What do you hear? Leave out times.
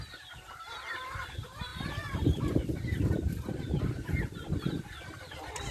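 Japanese hagoromo budgerigars chattering: a busy run of short chirps and warbles.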